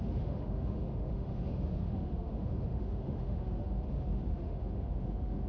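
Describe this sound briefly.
Steady, mostly low-pitched road noise of a car driving at highway speed, tyres and wind on the road.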